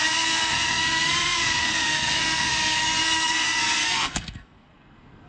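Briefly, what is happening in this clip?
Onboard sound of a GEPRC Cinelog 35 FPV quadcopter: the brushless motors and propellers whine steadily, the pitch wavering a little.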